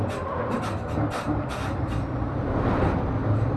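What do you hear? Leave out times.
Racing truck's turbodiesel engine running hard, heard from inside the cab, with sharp clicks and knocks throughout.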